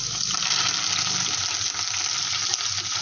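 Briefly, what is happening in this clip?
Chopped vegetables frying in hot oil in a pan, sizzling steadily.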